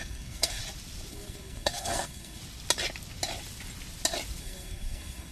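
Long metal spatula stirring and scraping vegetables frying in oil in a wok, with sharp scrapes against the pan about once a second over a steady sizzle.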